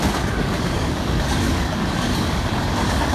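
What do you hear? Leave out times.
Covered grain hopper cars of a freight train rolling past close by: a loud, steady rumble with the clickety-clack of wheels over the rail joints.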